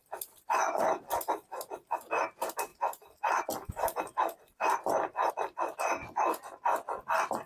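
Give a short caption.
Stone roller on a flat stone grinding slab (sil-batta) being rolled back and forth, grinding green chillies and garlic to a paste, in quick rhythmic rasping strokes.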